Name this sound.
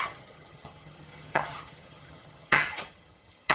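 knife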